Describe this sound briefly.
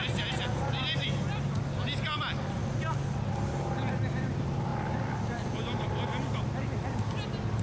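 Players calling and shouting across a football pitch in short, scattered calls, over a steady low engine-like hum.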